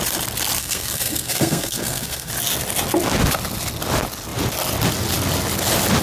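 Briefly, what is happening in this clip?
Plastic cling film crinkling and crackling in irregular bursts as it is pulled from the roll, stretched over a bowl and smoothed down around the rim.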